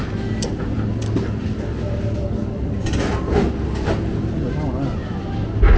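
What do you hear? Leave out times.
Plastic drink bottles knocking and rattling in a wire shopping trolley as it is pushed along.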